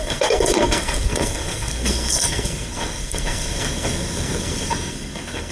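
A pot of soup bubbling over a strong wood fire, with small crackles and clicks from the burning wood. A louder clatter comes just under half a second in and a sharp knock about a second in.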